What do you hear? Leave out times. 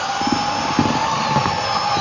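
1/16-scale RC John Deere 9620RX quad-track model tractor driving, its motors and drivetrain giving a whine that wavers up and down in pitch.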